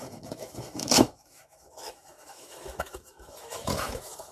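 Packing tape on a small cardboard shipping box being torn open, with a short loud rip about a second in, then softer scraping and rustling as the cardboard flaps are pulled back.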